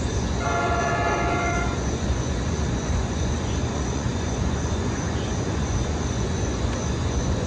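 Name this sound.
train horn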